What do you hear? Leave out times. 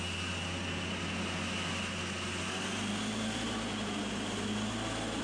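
A 2007 Audi S3's turbocharged 2.0-litre four-cylinder, breathing through an aftermarket Milltek exhaust, pulling at full throttle on a chassis dyno.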